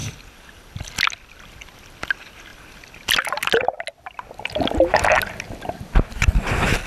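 Muffled underwater sloshing and gurgling around a submerged camera, with irregular knocks and splashes. The sound starts abruptly and is busiest in the second half.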